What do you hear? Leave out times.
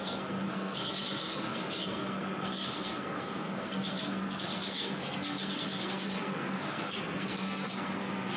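Small birds chirping in short repeated bursts over a steady low hum.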